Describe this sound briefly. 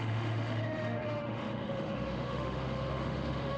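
Sur-Ron X electric dirt bike under way.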